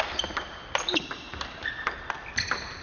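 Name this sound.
table tennis ball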